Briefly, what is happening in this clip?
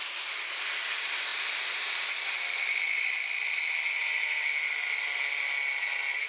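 Angle grinder with an abrasive cut-off disc cutting through steel flat bar: a loud, steady grinding whine that sags a little in pitch now and then as the disc bites.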